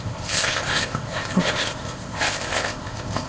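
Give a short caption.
Dry tortilla chips handled and laid one by one into a foam tray.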